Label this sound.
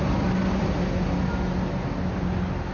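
engine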